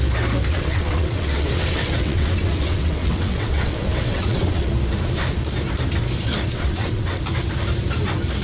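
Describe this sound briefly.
Interior of a Zyle Daewoo BS106 NGV city bus.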